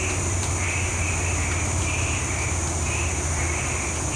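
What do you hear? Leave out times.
Outdoor insect chorus.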